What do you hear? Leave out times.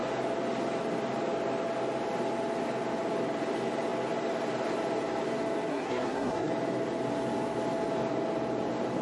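Shuttle boat's engines running steadily under way, a constant drone with several held tones over the rush of water and wind.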